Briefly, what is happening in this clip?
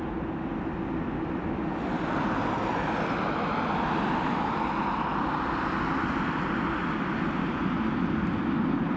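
Airbus A300-605R's twin jet engines at high power as the airliner rolls away down the runway on its takeoff run: a steady jet roar with a held hum.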